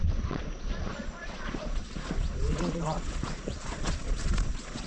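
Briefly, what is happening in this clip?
Irregular footsteps and scuffs on a muddy dirt trail, with faint voices now and then.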